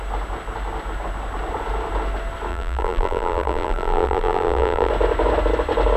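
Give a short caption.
ZSSK class 363 electric locomotive running light past at close range, its running noise growing louder as it approaches and passes.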